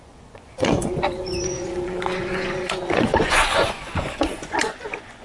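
A small electric motor starts suddenly about half a second in and whirs at a steady pitch for about two seconds, then stops; scattered knocks and clicks follow.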